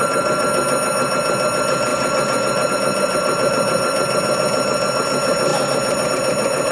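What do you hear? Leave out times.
Semi-automatic tape winding machine (AT-080) running, its rotating tape head giving a steady high-pitched ringing whine as it wraps tape around a wire harness.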